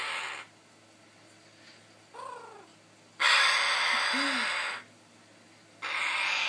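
Parrot giving three long, harsh, breathy hisses, each lasting a second or more, with a short falling squeak in the gaps; the hisses come as two parrots meet face to face, typical of a wary or defensive display.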